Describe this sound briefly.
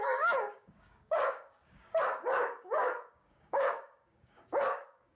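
German shepherd barking excitedly at the prospect of a car ride: a quick run of high, sliding yelps.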